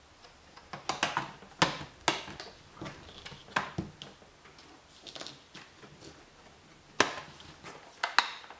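Sharp plastic clicks and knocks as the Dell Latitude 2120's bottom case is pressed onto the chassis and its edges snap into place. The clicks come in irregular clusters, about ten in all, some in quick pairs.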